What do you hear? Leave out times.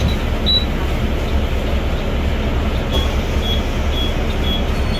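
Bus running along the road, heard from inside its cabin.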